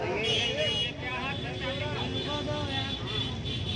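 Several people talking over street traffic noise, with a brief, louder high-pitched sound about half a second in.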